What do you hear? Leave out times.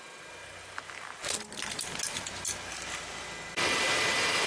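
A car tyre rolling over and crushing objects on asphalt one after another, a cardboard cereal box and plastic soft-drink bottles among them.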